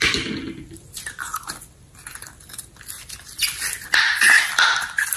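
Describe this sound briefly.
Hands squishing and stretching clear slime, making irregular sticky crackles, clicks and pops.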